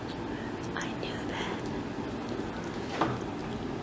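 Low room tone with faint murmured voices, a light click about a second in and a soft knock about three seconds in.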